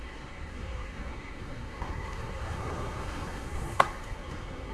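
Steady low background hum with one sharp metallic click about four seconds in, as a bunch of keys held in the hand knocks against the rear of the car.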